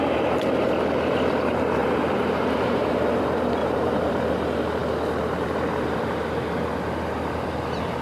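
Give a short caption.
Twin turbofan engines of a Cessna Citation II/SP jet passing overhead and climbing away after an aborted landing, the jet noise slowly fading.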